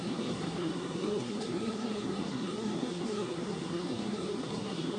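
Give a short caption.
A steady low machine hum with no changes or knocks.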